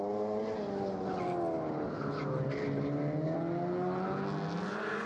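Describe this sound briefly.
Race-prepared Honda Civic hatchback's engine revving hard, its pitch climbing and dropping again and again with gear changes and lifts for the corners, with tyres squealing through the turns.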